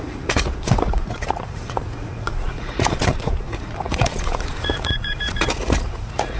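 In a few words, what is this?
metal detector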